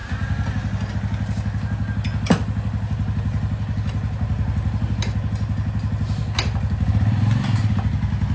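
Honda Tiger single-cylinder four-stroke motorcycle engine, fitted with a PWK 35 carburettor, starting up and then idling with a steady rapid pulse. Two sharp clicks sound over it, a few seconds apart.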